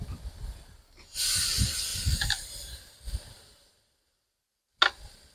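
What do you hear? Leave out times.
Marinated pork skewers sizzling on a hot cast-iron charcoal hibachi grate as more are laid on with tongs.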